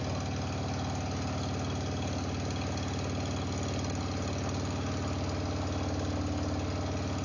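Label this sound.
motorcycle engine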